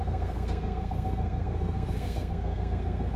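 A sailing yacht's auxiliary engine running steadily at low speed: a constant low rumble with a steady hum.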